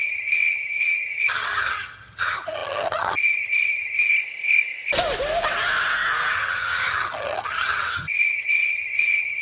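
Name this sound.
cricket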